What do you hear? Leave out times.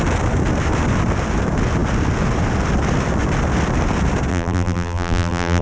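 Steady wind rush buffeting an action camera's microphone on a moving motorcycle, with engine and road rumble underneath.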